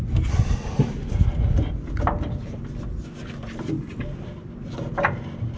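A 27-inch rubber drive belt being worked by hand onto a hydraulic pump's pulley while the pulley is turned: soft rubbing and handling with a few scattered light knocks.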